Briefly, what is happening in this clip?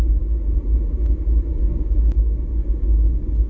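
Wind buffeting a GoPro action camera's microphone on a moving bicycle: steady low wind noise with road and tyre noise.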